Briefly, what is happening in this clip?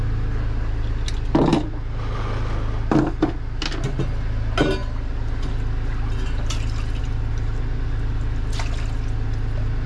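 Boat's inboard engine running steadily below deck, with watery sloshing and sharp knocks and clicks as the speed log paddlewheel transducer is pushed back into its through-hull fitting.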